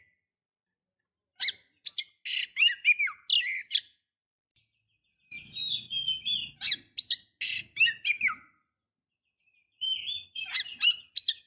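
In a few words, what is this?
magpie-robin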